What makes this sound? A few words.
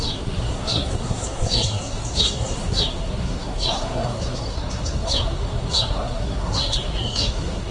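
bird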